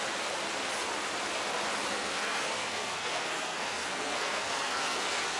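Steady rush of water churned along the hull and wake of a moving wooden tour boat.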